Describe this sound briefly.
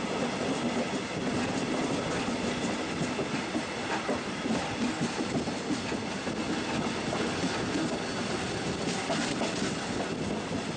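Passenger train running on the rails, heard from an open window of the train itself: a steady rumble of wheels on track with a continual clickety-clack of rail joints and points.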